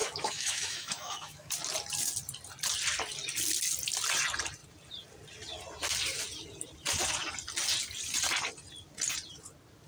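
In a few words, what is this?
water pouring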